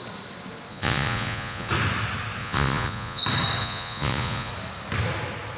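A basketball being dribbled on a gym floor, a steady run of bounces about one every half-second to two-thirds of a second, starting about a second in.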